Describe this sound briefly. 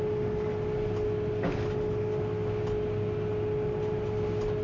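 Concrete mixer truck's engine held at raised revs on cruise, turning the drum to mix in water for slump: a loud, steady drone with a strong whine. A few faint knocks sound now and then.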